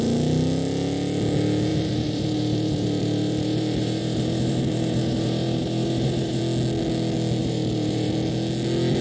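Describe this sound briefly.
1967–72 Chevrolet pickup doing a long burnout.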